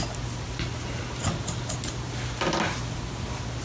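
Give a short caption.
Makeup brushes and small makeup items handled while picking out an angled brush.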